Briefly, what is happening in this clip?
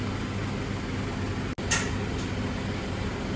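Steady low mechanical hum of kitchen machinery, with a few light clicks over it.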